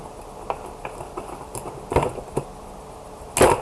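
Plastic toy packaging being worked apart by hand: a few light clicks and scrapes, a knock about two seconds in, and a sharp snap near the end, the loudest sound, as the plastic tabs holding the toy pony's hair are pulled free.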